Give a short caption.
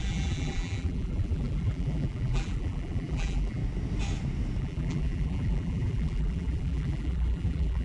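Model train rolling along its track, picked up close by a camera riding on it: a steady low rumble of wheels and motor.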